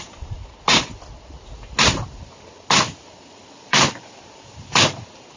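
Seven sharp chopping strikes on wood, about one a second, as branches are cut in a thicket.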